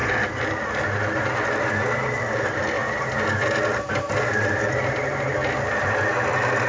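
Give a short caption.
Rostock-style delta 3D printer printing nylon 618 filament: its stepper motors run steadily, giving a dense mix of changing motor tones over a low hum as the print head moves.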